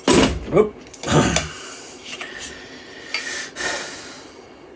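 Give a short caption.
Metal rack-ear brackets being handled.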